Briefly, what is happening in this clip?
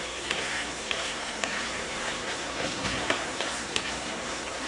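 Diced chicken sizzling in sauce in a nonstick wok while a wooden spatula stirs it, with many small scrapes and taps of the spatula against the pan.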